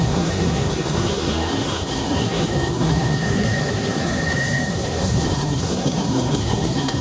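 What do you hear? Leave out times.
Helicopter running steadily as it lifts off and climbs, heard from inside the cabin: a loud, even engine and rotor noise with a thin high whine held above it.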